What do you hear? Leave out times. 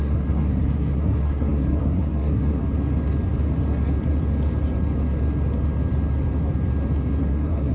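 Steady in-flight cabin noise of an Airbus A319: engine and airflow noise making a constant low drone, with a thin steady high tone over it.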